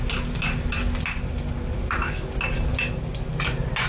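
Chopped onion and garlic frying in hot oil in a wok, with a steady sizzle. A metal spatula scrapes and knocks against the pan about ten times as the aromatics are stirred.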